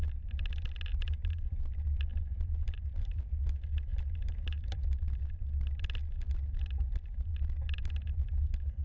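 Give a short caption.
Mountain bike riding along a snowy trail, heard through a handlebar-mounted camera: a steady low rumble on the microphone with frequent clicks and rattles from the bike and tyre.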